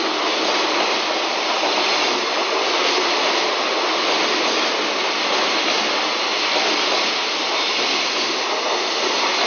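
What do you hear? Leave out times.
A JR Freight EF210 electric locomotive and its long train of container flat wagons rolling past at close range. There is a loud, steady rumble of steel wheels on rail with a regular clacking.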